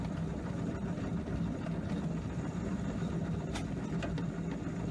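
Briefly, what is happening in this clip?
Miniature steam locomotive running steadily along the track, heard from its cab: a continuous rush of running noise from the engine and wheels on rail, with a few sharp clicks.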